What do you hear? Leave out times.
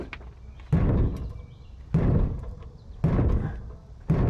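Repeated hand blows thudding against a Dodge Dakota's fuel tank, about eight in a row, struck to jar the failed fuel pump's open brush contact back into contact.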